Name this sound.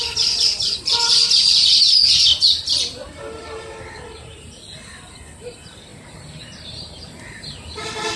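weaver bird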